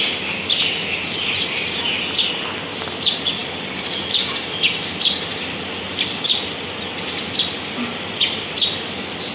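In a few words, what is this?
bird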